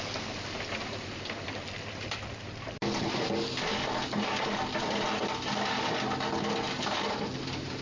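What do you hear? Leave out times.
Loose rock clattering and pouring off a tipped dump truck bed and splashing into water, over the steady hum of heavy diesel engines.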